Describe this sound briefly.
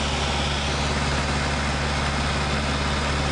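Luscombe light aircraft's piston engine and propeller droning steadily in flight, heard inside the cabin as a constant low hum under a steady rush of air and engine noise.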